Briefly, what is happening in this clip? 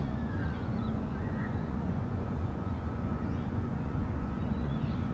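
Dawn chorus of many Australian birds calling and singing over a steady low rumble.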